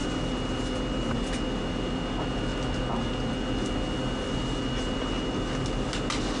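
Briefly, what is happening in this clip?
Steady room hum and hiss with a faint constant high whine, broken by a few brief clicks.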